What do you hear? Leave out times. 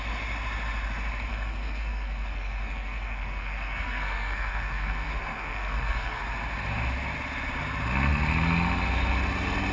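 Kawasaki KLR 650's single-cylinder engine running while riding, with wind rushing over the microphone.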